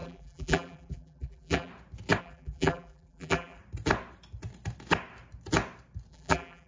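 Chef's knife chopping a red onion on a plastic cutting board: about a dozen even, crunchy strokes, roughly two a second.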